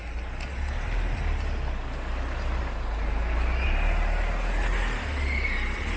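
A motor vehicle passing close by on the street, a low engine rumble with tyre and road noise that builds to its loudest about halfway through and then fades.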